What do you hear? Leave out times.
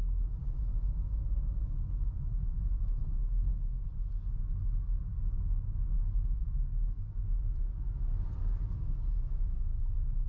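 Cabin noise of a 2012 Renault Sandero Stepway with a 1.6-litre 16-valve petrol engine, driving slowly through city streets: a steady low engine and road rumble.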